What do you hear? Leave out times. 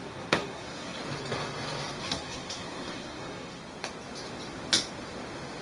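A box cutter slicing along the packing tape on a cardboard box: a handful of sharp clicks and light scrapes as the blade runs and catches along the edge, over a steady background hiss.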